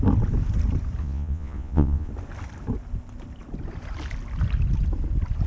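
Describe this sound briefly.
Wind buffeting the microphone in a steady low rumble.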